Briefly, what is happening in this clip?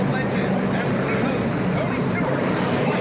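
NASCAR Sprint Cup stock cars' V8 engines running steadily at low speed as the field rolls along pit road, with crowd voices throughout.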